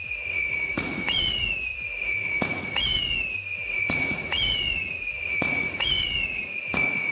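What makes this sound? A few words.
fireworks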